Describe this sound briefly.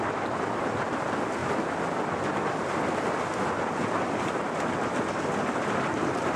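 Commuter boat ploughing through broken sea ice: a steady, dense crunching and crackling of ice floes grinding along the hull and churning in the wake.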